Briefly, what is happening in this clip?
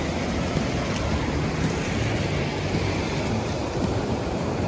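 Surf breaking and washing up over a pebble beach: a steady rush of waves.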